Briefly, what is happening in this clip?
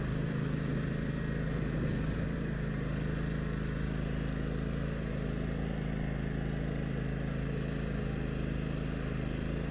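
Engine of a Toro GrandStand Multi Force stand-on machine running steadily while it plows snow.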